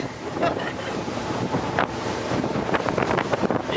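Wind buffeting the microphone and water rushing past a speeding boat: a steady rushing noise with a few brief knocks.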